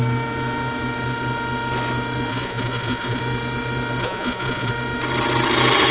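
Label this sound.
wood lathe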